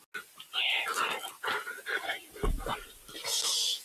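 A man speaking softly, close to a whisper, with a low bump a little past halfway and a brief rustling hiss near the end.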